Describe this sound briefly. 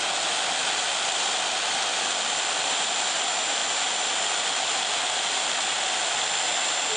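CNC router spindle running at speed with its bit milling a foam hemisphere: a steady, loud hiss with a thin high-pitched whine held over it.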